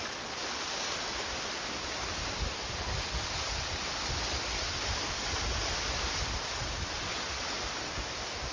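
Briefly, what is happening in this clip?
Sea waves washing against a rocky shore, a steady rush of surf.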